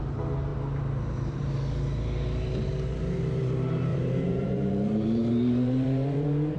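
Motor vehicle engine accelerating: a steady low engine hum, then a whine that rises steadily in pitch for several seconds and breaks off near the end.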